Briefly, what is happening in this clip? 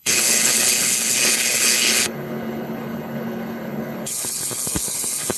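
AC TIG welding arc buzzing as a drain fitting is welded onto an aluminium radiator tank. A few light clicks come first.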